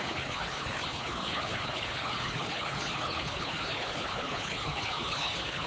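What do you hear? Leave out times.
A flock of chickens, many calling at once in a steady, dense chatter.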